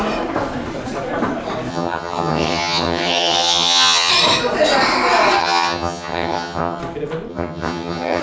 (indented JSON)
{
  "title": "Amálka in Café Trafika",
  "date": "2011-01-29 13:43:00",
  "description": "I was hiding in cafe in Vinohrady before freezing. Suddenly Ive heard strange sounds and Ive discovered Amálka.",
  "latitude": "50.08",
  "longitude": "14.44",
  "altitude": "275",
  "timezone": "Europe/Prague"
}